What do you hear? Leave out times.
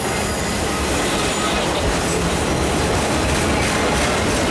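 Freight train of multi-level autorack cars rolling steadily past at close range, a continuous rumble and clatter of steel wheels on the rails.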